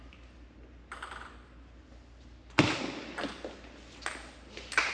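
Table tennis rally: a plastic ball clicking sharply off paddles and the table. It starts with a loud hit about three seconds in, followed by quicker clicks.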